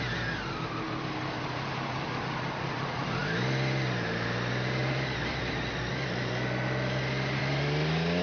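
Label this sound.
motorcycle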